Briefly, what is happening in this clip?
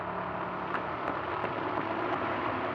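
Twin-turbo V8 of a Holden Torana drag car idling steadily at the drag-strip start line.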